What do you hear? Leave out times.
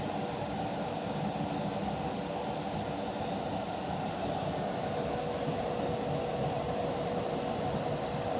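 Canister vacuum cleaner running steadily: a loud, even rush of air with a high motor whine over it.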